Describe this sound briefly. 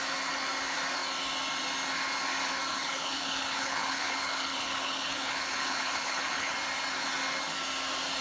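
Makita electric heat gun running steadily, blowing hot air onto thick paint-protection film to shrink and form it onto a windscreen.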